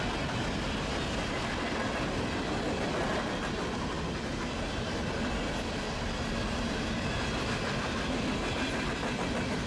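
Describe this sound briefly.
Empty coal train rolling past: the steady noise of steel wheels running on the rails as the empty coal cars go by.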